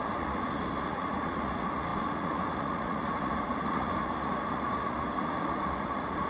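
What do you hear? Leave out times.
Aprilia SR 150 scooter's single-cylinder engine running at a steady cruising speed, an even drone mixed with wind and road noise on the on-board camera.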